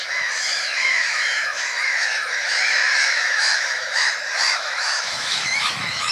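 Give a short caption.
A nesting tern colony, many birds calling harshly at once in a dense, overlapping din.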